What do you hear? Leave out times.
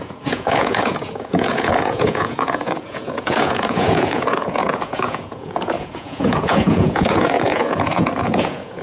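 Kittens at play with a plastic ball-track toy: a ball rattling round the track, with irregular clicks and knocks and several louder bursts of scrabbling noise.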